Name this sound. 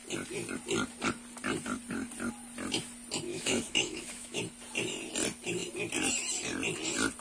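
pig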